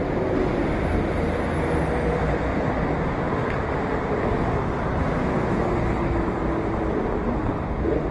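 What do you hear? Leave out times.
City street traffic heard from a bicycle-mounted camera.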